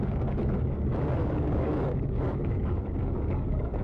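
Car driving on a snowy road, heard from inside the cabin: a loud, steady rumble of engine and tyre noise with wind on the microphone.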